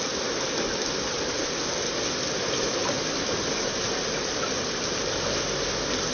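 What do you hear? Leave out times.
Heavy, steady downpour: a continuous hiss of rain with scattered ticks of individual drops landing close by.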